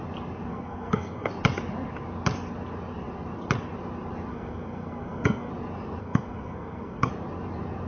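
A basketball bouncing on a concrete court: about nine sharp, irregularly spaced bounces.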